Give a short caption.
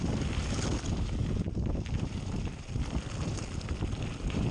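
Mountain bike riding fast down a loose gravel trail: wind buffeting the camera microphone over the crunch of tyres on stones, with sharp clicks and rattles from the bike over the rough ground.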